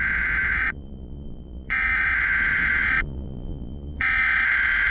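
Emergency Broadcast System alert tone from a television: a loud, harsh buzzing alarm sounding in three blasts of a little over a second each, with a faint high steady whine in the gaps and low rumbling noise underneath.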